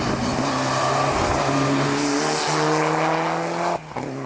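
Mitsubishi Lancer Evolution rally car's turbocharged four-cylinder engine pulling hard up a wet hillclimb, its pitch climbing with a brief break about two and a half seconds in. Near the end the sound breaks off abruptly and a steadier engine note follows.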